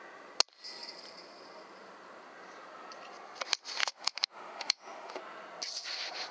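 FX Impact PCP air rifle firing once about half a second in, a single sharp crack. About three seconds later comes a quick run of sharp clicks, over a steady low hiss.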